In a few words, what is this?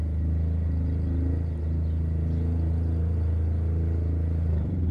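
motorcycle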